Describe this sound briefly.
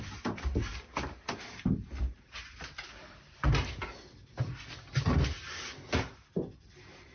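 Irregular knocks and thumps with rustling between them, from someone moving through a boat's cabin, in a small echoing space.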